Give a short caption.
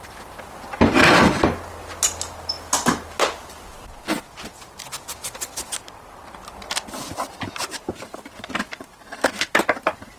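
Tape pulled off its roll in short rasps and torn, among many small handling clicks and knocks, as a plywood mould is lined with tape for resin.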